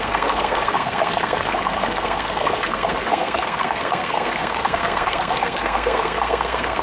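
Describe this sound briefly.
Water flowing steadily: a continuous, even rush flecked with many small ticks and splashes.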